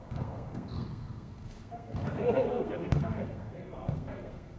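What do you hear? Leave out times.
People talking and calling out in a large echoing gym, with a few sharp thuds of a volleyball being hit or bouncing on the hardwood floor.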